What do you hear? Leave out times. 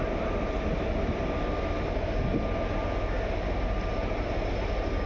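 Steady low rumble with a thin, steady hum: railway platform noise as a train approaches, with faint voices.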